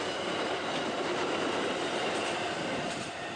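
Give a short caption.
Amtrak passenger train's cars rolling past at speed, steel wheels running on the rails.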